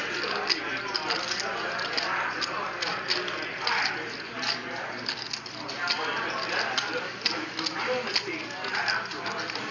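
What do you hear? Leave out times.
Poker chips clicking steadily as a player handles a stack at the table, under a low murmur of voices.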